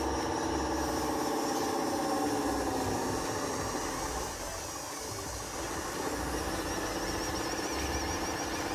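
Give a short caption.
Electric drive motors and gearboxes of an RC toy crawler bulldozer whining as it pushes dirt with its blade.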